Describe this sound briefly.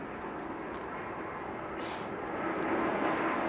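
Boeing 787-8's Rolls-Royce Trent 1000 turbofans at approach power on final approach to landing.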